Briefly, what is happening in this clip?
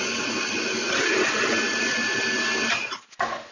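Benchtop hollow-chisel mortiser running steadily, its square chisel and auger cutting a mortise in a wooden leg.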